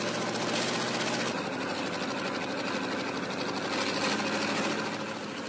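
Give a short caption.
Tracked all-terrain vehicle's engine running steadily under load with a fast mechanical clatter as it works through deep mud and water.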